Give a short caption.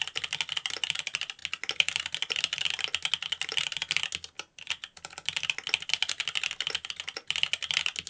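Continuous typing on a Mont Cervin mechanical keyboard fitted with Cherry Wyse Black linear switches on a carbon-fibre plate and Key Kobo keycaps: a dense run of keystroke clacks, pausing briefly a few times.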